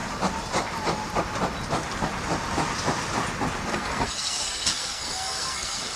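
Steam locomotive No. 5029, a GWR Castle Class 4-6-0, hissing with steam and a rapid regular ticking of about three ticks a second. About four seconds in, the sound cuts to a quieter, steady outdoor background with a single click.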